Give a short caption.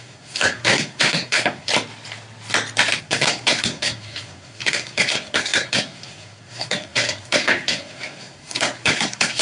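A deck of tarot cards being shuffled by hand.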